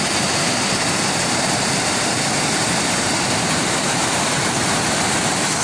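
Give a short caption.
Waterfall in heavy flood, its water rushing in a steady, even roar.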